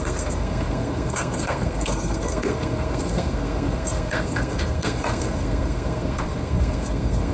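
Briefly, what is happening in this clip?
A cat batting at and pouncing on a feather wand toy: scattered light taps and small jingly rattles.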